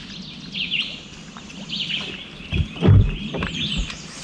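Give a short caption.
Several birds chirping and singing continuously in a quiet outdoor setting.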